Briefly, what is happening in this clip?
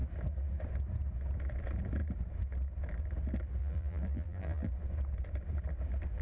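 Hobie 20 racing catamaran hull running fast through the water: a steady rush of water and spray with frequent irregular splashes, under a heavy low wind rumble on the microphone.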